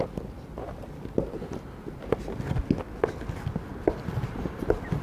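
A carbon fin blade being pushed by hand into the side rails of a rubber Mares Razor foot pocket: about half a dozen soft clicks and knocks at irregular intervals.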